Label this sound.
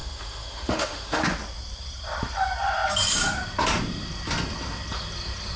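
rooster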